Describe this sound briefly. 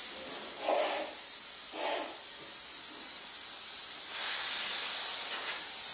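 Compressed air rushing through a drywall texture hopper gun.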